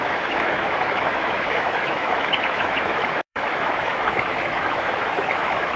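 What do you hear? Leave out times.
Steady rush of running water from a nearby stream.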